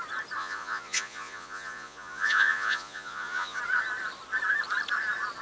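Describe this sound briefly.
A flock of wild geese calling in flight overhead: many short, overlapping honks that go on without a break.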